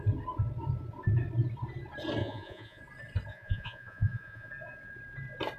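Soft thuds and small knocks of a tailor handling cloth and tools on a work table, with a faint steady high tone underneath.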